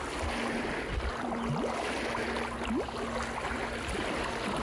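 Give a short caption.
Small ocean waves breaking and washing over a rocky shore in repeated surges.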